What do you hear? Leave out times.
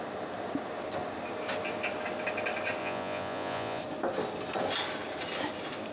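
A hand socket ratchet clicking in quick runs as bolts on a steel shop press are turned, with clanks and rattles of steel parts and tools.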